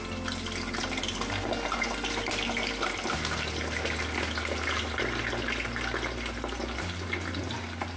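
Hot cooking oil sizzling and crackling steadily as food fries, with many small sharp pops.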